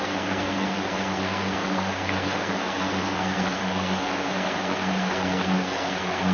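A steady low hum, like a running motor, holding one pitch throughout over an even background hiss.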